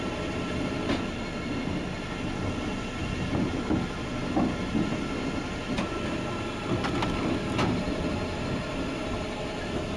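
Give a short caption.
Firewood processing machine running: a steady engine-driven mechanical noise with repeated sharp knocks and clatters.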